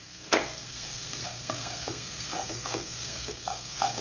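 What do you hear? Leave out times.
Wooden spatula stirring and scraping scrambled egg and drumstick leaves in a non-stick kadai, with a steady sizzle of frying underneath.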